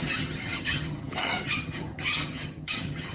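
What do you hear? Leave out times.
Copper tube flaring tool being worked by hand.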